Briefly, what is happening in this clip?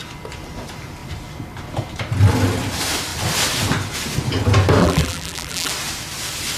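A drawer sliding open and shut.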